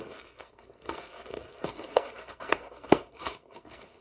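A cardboard shipping box being opened by hand: packaging crinkling and tearing, with irregular sharp crackles.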